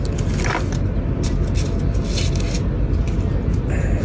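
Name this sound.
packaging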